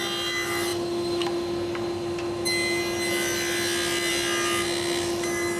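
Table saw running steadily with a constant motor hum while its blade rips 2x2 pine into thin strips. The cutting noise eases about a second in and picks up again nearly three seconds in.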